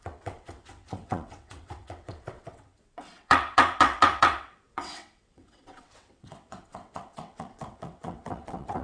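Chef's knife chopping hot cooked duck livers by hand on a wooden chopping board: quick, even strokes, several a second, in three runs with short pauses between them, the loudest run a little before the middle.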